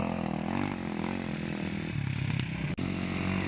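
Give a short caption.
Off-road dirt bikes racing, their engines revving up and falling back over and over as the riders work the throttle and shift, with more than one bike's engine note overlapping.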